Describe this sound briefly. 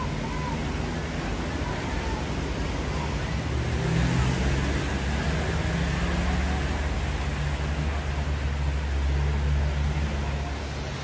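Traffic driving through deep floodwater: vehicle engines running under a steady wash of water.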